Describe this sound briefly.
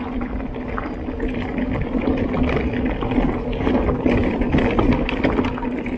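Mountain bike rolling along a dirt forest trail: tyres crackling over dirt and gravel.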